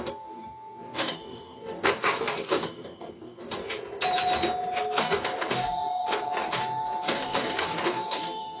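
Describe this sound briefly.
1972 Bally Little Joe electromechanical pinball machine in play: fast, dense clicking and clacking of its relays and scoring units.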